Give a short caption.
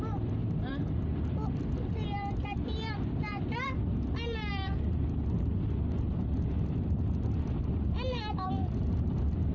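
Steady low road and engine rumble heard inside a moving car's cabin.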